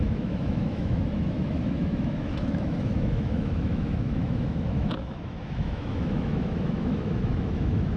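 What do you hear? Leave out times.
Steady rush of a river running over rocks, mixed with wind on the microphone.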